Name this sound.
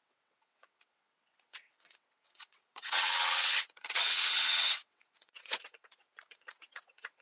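cordless ratchet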